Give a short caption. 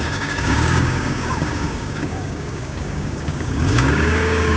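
A few sharp clicks.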